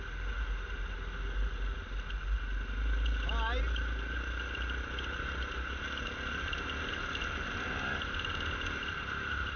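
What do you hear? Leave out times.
Off-road dirt bike engine running while riding over rough ground, heard from the rider's own camera with a heavy wind rumble on the microphone.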